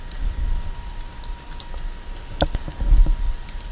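Computer keyboard being typed on: a scattering of light keystrokes, with one louder click about two and a half seconds in.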